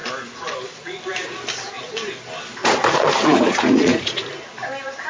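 A round hairbrush is being drawn back through short hair, making soft rustling strokes. A woman's voice murmurs quietly in the middle.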